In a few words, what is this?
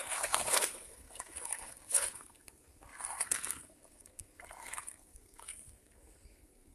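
water splashing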